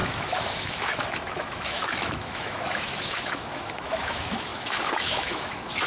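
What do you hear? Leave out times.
Feet wading through ankle- to knee-deep creek water: irregular sloshes and splashes.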